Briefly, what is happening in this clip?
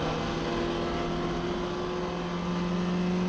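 MGB race car's four-cylinder B-series engine running hard at racing speed, its note holding steady for stretches and stepping up and down with gear changes.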